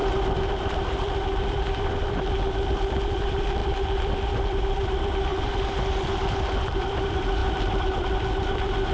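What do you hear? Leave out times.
Ariel Rider Grizzly e-bike's electric hub motor whining at one steady pitch while cruising at about 33 mph, over a steady low rumble of wind and wet tyres on the road.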